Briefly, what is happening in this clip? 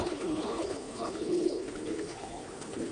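A group of fancy domestic pigeons cooing on and on, many low coos overlapping and growing louder.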